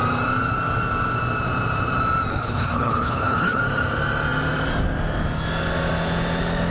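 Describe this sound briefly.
Honda V4 motorcycle engine running under way.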